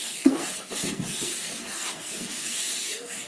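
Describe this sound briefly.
A whiteboard eraser rubbed back and forth over a whiteboard, wiping off marker writing in repeated scrubbing strokes.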